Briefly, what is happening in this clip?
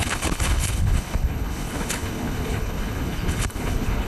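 Rustling and knocking in a mango tree as a bamboo pole is worked through the branches.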